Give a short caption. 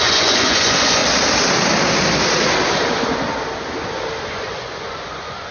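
Boeing 747-8's four GEnx jet engines passing low overhead on landing approach.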